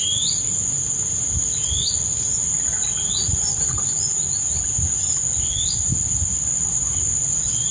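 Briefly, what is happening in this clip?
Steady high-pitched insect drone.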